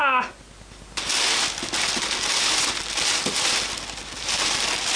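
Tissue paper wrapped around a book being unwrapped, crinkling and rustling in uneven waves from about a second in. A brief vocal sound comes just before, at the very start.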